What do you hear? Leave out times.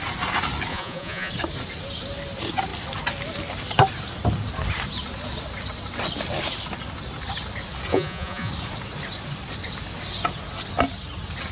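Birds chirping over steady outdoor background noise, with scattered sharp knocks and taps from wooden planter boards being handled.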